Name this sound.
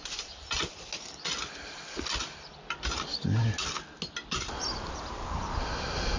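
birds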